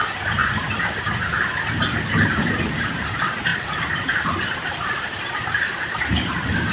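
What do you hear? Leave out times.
Steady heavy rain hissing and pattering.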